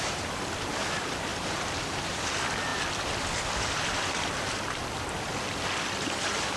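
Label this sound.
wind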